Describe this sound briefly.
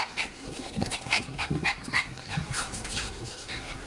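A Chihuahua puppy and a small white dog play-wrestling: quick panting and huffing mixed with many short, sharp scuffling sounds in rapid succession.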